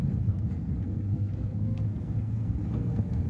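Motorboat engine running steadily under way, a constant low hum, with water rushing past the hull.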